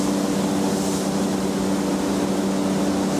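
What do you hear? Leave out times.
Air compressor running steadily, with the hiss of compressed air from a spray gun that comes and goes as the gun is triggered.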